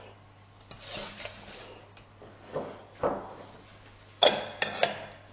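Dishes and a metal pan being moved and set down on a wooden table: a short brushing scrape, then several knocks and clinks, the loudest about four seconds in.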